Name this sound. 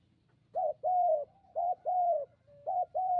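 dove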